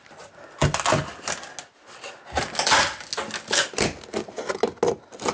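Wooden trim being pried and ripped off paneled wall and ceiling: an irregular run of sharp cracks, snaps and scraping rasps, the loudest about three seconds in.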